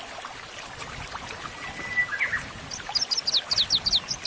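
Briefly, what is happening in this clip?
Birdsong over a steady rush of running water.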